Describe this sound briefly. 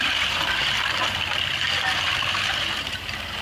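Broken river ice floes jostling and grinding against each other and the bank during spring breakup.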